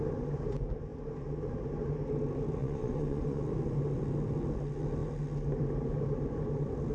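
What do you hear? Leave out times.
Steady wind and road rumble on a bicycle-mounted GoPro's microphone while riding at race speed, the noise dipping briefly a few times.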